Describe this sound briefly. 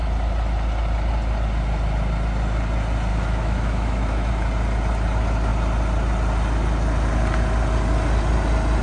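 Road vehicle running at speed.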